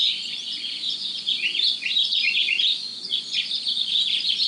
SMIP RANCH, D.R.A.P., San Mateo County, CA, USA - Waking with the Birds
Early morning bird activity between row of pines and the artist's barn.
9 June 2014, 05:00